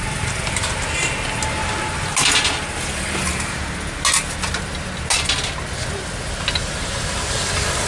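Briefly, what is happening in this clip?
Street ambience: a steady low traffic rumble.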